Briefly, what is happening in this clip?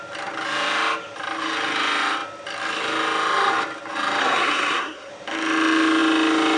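Record Power Coronet Herald wood lathe running with a steady hum while a hand-held turning tool cuts the spinning golden cypress blank.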